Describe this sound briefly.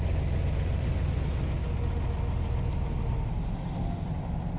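Heavy diesel engines of a truck-mounted crane and a container truck running steadily.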